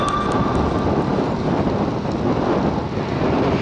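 Steady rush of wind on the microphone, with road and tyre noise, from a road bike travelling at about 50 km/h.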